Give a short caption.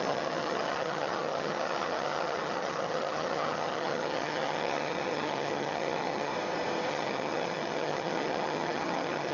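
A few faint clicks and knocks of handling.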